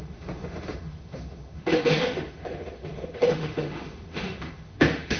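Pots and pans clattering and knocking together as someone rummages through a lower kitchen cabinet. There is a loud metallic clank about two seconds in that rings briefly, more clanking after it, and two sharp knocks near the end.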